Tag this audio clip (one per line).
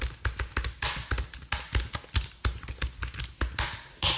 boss
business
clicking
computer
corporate
hacking
keyboard
keys
keytype
laptop
mac
office
typing
work
writing